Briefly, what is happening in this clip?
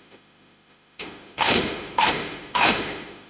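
Someone chewing crunchy raw vegetables: a string of about eight crisp crunches.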